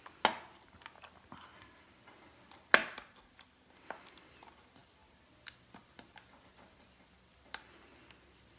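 Light clicks and taps of hands working on a metal faucet body while rubber washers are pressed down over the springs in the cartridge seats, with two sharp knocks, about half a second in and about two and a half seconds in.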